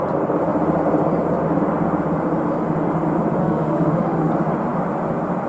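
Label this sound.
turboprop aircraft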